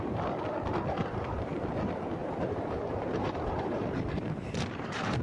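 Wind rushing over the microphone of a moving motorcycle, with road and engine noise underneath and a couple of sharper gusts near the end.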